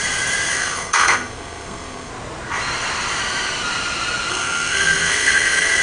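Tiny Whoop micro quadcopter's small brushed motors and props whining at a high pitch. About half a second in there is one sharp knock, and then the whine drops out. It comes back, rising in pitch, about halfway through.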